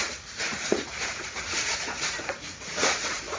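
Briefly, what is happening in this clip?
Handling noise from packing a soft suitcase: rustling and scattered soft knocks as shoes and clothes are moved.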